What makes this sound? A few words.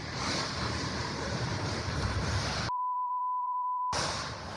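wind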